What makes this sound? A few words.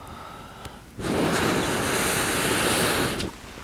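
breath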